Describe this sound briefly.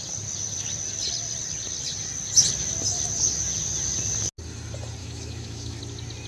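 Insects droning outdoors on one steady high note over a low rumble, with a few soft knocks.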